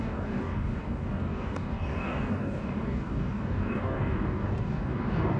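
Steady low outdoor rumble, with a few faint knocks of a tennis ball being bounced and hit on the court.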